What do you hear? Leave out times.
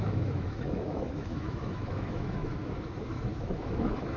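Motorcycle running steadily as it is ridden, with wind buffeting the microphone.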